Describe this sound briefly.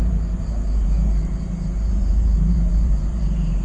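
Cricket chirping in a steady, even rhythm over a low steady hum.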